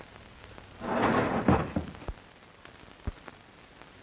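A door being shut: about a second of rustling noise that ends in a sharp thump, followed by a few light knocks, over the steady hiss of an old film soundtrack.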